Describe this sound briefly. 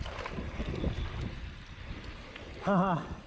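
Wind buffeting an action camera's microphone over the rumble and knocks of a mountain bike's knobby tyres rolling down a dirt singletrack.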